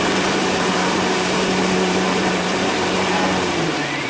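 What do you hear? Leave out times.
Piper Pawnee's piston engine and propeller droning inside the cockpit in flight, loud and steady.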